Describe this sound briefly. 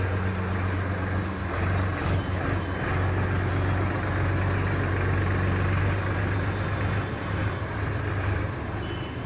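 Tractor's diesel engine running steadily with a low hum.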